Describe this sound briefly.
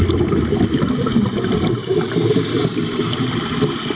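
Muffled underwater bubbling and rumbling of scuba divers' exhaled air, picked up through a camera's waterproof housing.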